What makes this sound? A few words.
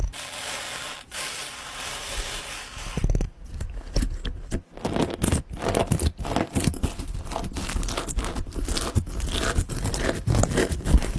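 crunchy slime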